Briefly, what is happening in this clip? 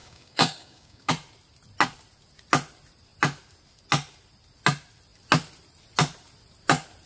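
Steady chopping.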